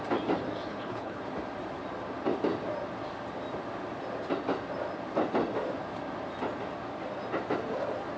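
Train wheels clacking over rail joints and points, in pairs of sharp clacks every second or two, over a steady running rumble as the train runs in to its station stop.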